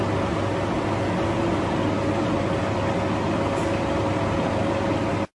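Steady background hum and hiss, with faint held tones, cutting off abruptly near the end.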